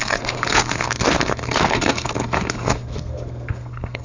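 Foil wrapper of a Bowman Draft baseball card pack crinkling and tearing as it is opened, a run of irregular crackles that dies down about three seconds in.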